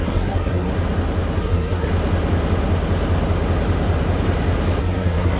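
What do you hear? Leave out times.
Diesel train engine running steadily at the platform, a loud low rumble with a fast even beat.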